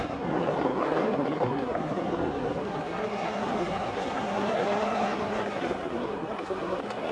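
Ultralight trike's engine turning over at low revs while taxiing: a quieter steady hum under a rushing noise. A louder engine note stops abruptly a fraction of a second in.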